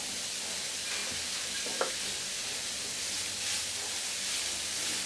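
Chicken, onion and vegetable filling sizzling in a frying pan as it is stirred with a plastic spatula, with one light knock about one and a half seconds in.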